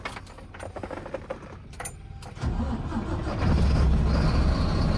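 BharatBenz truck's diesel engine being started from inside the cab. A few light clicks, then about two and a half seconds in the starter cranks and the engine catches, running louder and steady from about a second later.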